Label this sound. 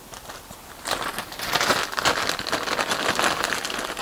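wrapping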